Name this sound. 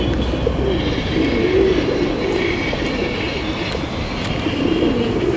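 pigeon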